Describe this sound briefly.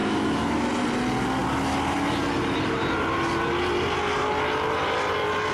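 A pack of Late Model Stock race cars' V8 engines running hard around a short oval. Several engine notes overlap and rise and fall in pitch again and again as the cars accelerate down the straights and lift for the turns.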